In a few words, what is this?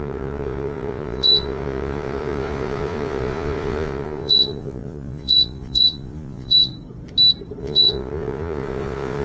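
tower fan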